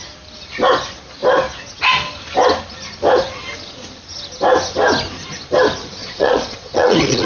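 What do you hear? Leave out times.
A dog barking over and over, in runs of several quick barks with short pauses between them.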